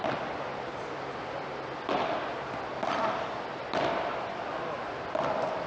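Padel rally: the ball popping off the players' solid paddles and the court, five sharp knocks spaced about a second apart, each with a short ring.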